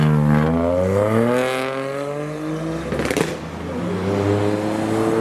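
Ford Fiesta hatchback's engine accelerating hard, its note climbing steadily for about three seconds. About three seconds in there is a short break with a sharp crack, then an engine note climbs again.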